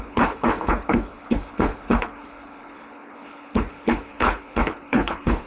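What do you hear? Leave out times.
Stone pestle pounding black cardamom pods and cinnamon in a stone mortar.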